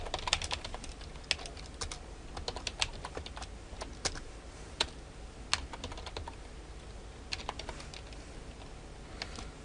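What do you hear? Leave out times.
Typing on a computer keyboard: scattered, irregular keystroke clicks over a faint steady low background hum.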